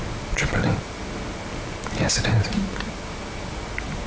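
A quiet pause in close-miked whispering: a faint sharp click about half a second in, then a soft breathy mouth sound a little past two seconds.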